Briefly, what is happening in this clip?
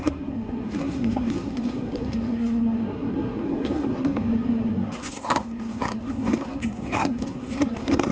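Ice cubes crunching and clinking close to the microphone, many sharp irregular cracks, as ice is chewed and moved about on a plate with a spoon. A steady low hum runs underneath.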